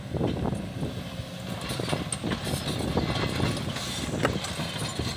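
Kobelco hydraulic excavator's diesel engine running steadily while the machine works, with scattered irregular knocks and clatter throughout.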